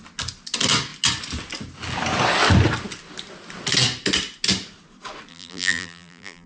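Hand tools clicking, scraping and knocking against a polypropylene plastic gas tank as an old repair is cut out and the hole beveled. A longer scrape about one and a half seconds in ends in the heaviest knock.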